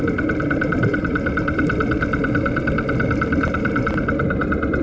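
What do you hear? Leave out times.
Steady engine drone heard underwater, as it comes through an action camera's waterproof housing, with a low wash of water noise.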